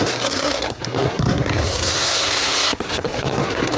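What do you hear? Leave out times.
Consumer firework battery (cake) firing its shots one after another: frequent sharp pops and bangs over a continuous dense crackle.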